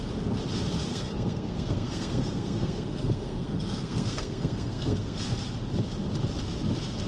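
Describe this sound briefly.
Hurricane-force eyewall winds of a Category 4 hurricane with driving rain: a loud, unbroken rush of noise with a deep rumble underneath.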